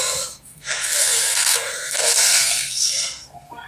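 Handling noise: hissy scraping and rustling as a chainsaw is gripped by its handle and shifted about on cardboard, in a few uneven stretches.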